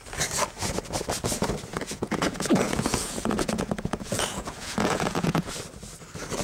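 A cardboard box and its printed paper sleeve being handled and slid against each other: a dense run of scraping, rustling and crackling. It is loudest a little under two and a half seconds in and again around four and a half seconds in.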